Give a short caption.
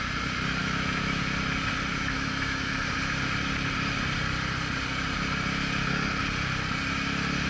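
Voge 300 Rally's single-cylinder engine running steadily at riding speed.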